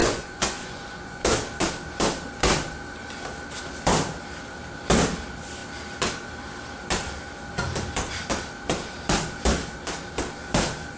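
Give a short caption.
Boxing gloves striking a hanging heavy punching bag: sharp thuds at irregular intervals, often in quick runs of two or three punches.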